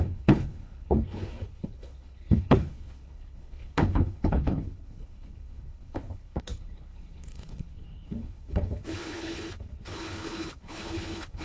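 Several sharp wooden knocks and thumps as a drilled plywood panel is handled on the bench, then a DeWalt cordless drill with a sanding drum run in about seven short bursts, sanding the inside edges of 2-inch holes in the plywood.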